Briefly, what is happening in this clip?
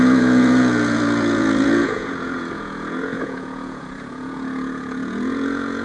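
A 250 ATV's engine running as the quad drives through shallow water, its note rising and falling with the throttle.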